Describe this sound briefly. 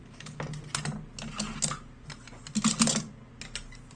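Hard plastic card holders clicking and clacking against each other as a stack of cased trading cards is handled.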